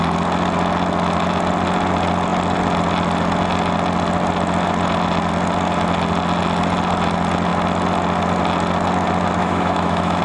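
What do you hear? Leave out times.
Allis-Chalmers WD45 diesel tractor's six-cylinder engine running steadily while pulling a rollover plow.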